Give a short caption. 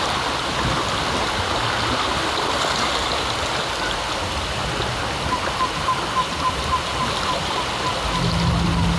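Sea waves washing against the rocks at the foot of a cliff: a steady rushing with a low rumble underneath.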